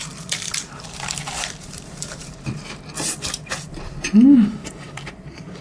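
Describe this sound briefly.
Close-up eating sounds: chewing and crunching of a lettuce wrap with spicy pork and rice.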